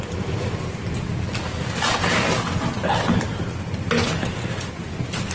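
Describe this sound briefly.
Knife and fork cutting into the soft flesh and charred skin of a baked pumpkin, with scattered quiet scrapes and clicks of the metal cutlery.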